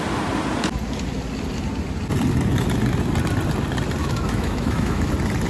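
City street ambience: road traffic passing and a steady rumble of cars on the street.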